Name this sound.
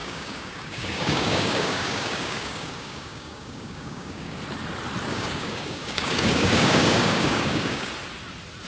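waves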